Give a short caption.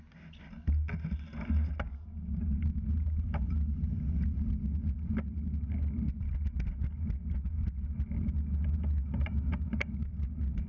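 Wind buffeting the microphone of a GoPro Hero3+ on a moving road bike: a steady low rumble with road and tyre noise, light clicks and passing traffic.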